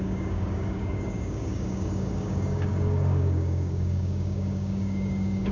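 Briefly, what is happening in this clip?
Rollback tow truck's engine running steadily as its winch pulls a pickup up the bed, with a steady low hum.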